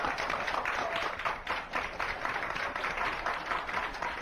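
Audience clapping and applauding in reaction to a joke's punchline, a dense, steady patter of many hands that eases off slightly toward the end.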